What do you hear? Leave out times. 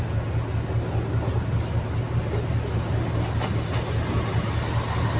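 Diesel train engines running with a steady low throb throughout.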